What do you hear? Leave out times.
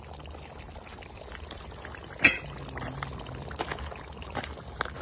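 Chicken karahi curry simmering and bubbling in a metal pot, a steady wet bubbling with many small pops.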